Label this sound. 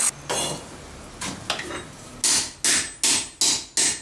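hammer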